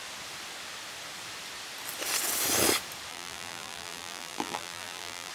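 Steady outdoor hiss, broken about two seconds in by a loud breathy rush that swells for about a second and stops abruptly, then two short sharp chirps about a second and a half later.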